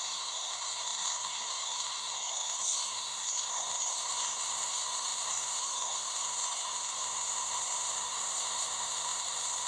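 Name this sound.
hiss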